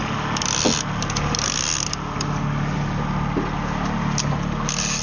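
A trolling reel being cranked, clicking and whirring as a hooked salmon is reeled in, over the steady low hum of an idling outboard motor.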